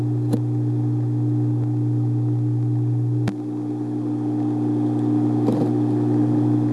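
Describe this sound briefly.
Two small submerged water pumps running with a steady electric hum, pushing a stream of churning water through a narrow tank.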